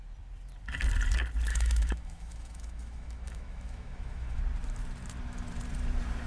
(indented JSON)
{
  "title": "Forest Garden, UK - bird bath",
  "date": "2022-09-22 16:43:00",
  "latitude": "52.29",
  "longitude": "1.16",
  "altitude": "55",
  "timezone": "Europe/London"
}